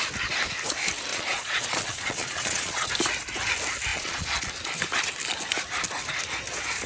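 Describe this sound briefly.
Boston terriers play-wrestling and chasing: a busy jumble of short dog noises and scuffling.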